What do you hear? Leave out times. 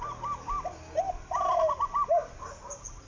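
Birds calling in quick runs of short, arching notes at two pitches, the runs sometimes overlapping.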